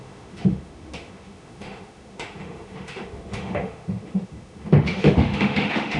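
Indoor knocks and clattering over a steady low hum: scattered sharp knocks, a loud one about half a second in, then a dense run of rattling knocks about four and a half seconds in.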